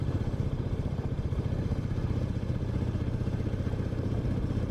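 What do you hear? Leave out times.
Royal Enfield Meteor 350's single-cylinder engine running steadily at cruising speed, heard from the rider's seat under a steady rush of wind and road noise.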